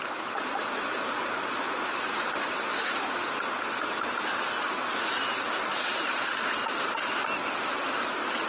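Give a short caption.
Insects droning with a steady high-pitched tone over a light hiss.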